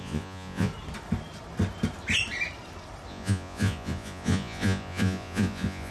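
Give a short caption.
Cooking work at a metal baking setup: many irregular sharp knocks and clinks of utensils striking metal, a few at a time, with a few short high squeaks.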